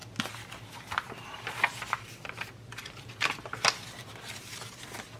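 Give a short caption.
Paper rustling as the pages of a handmade paper journal are turned and a folded paper piece is picked up.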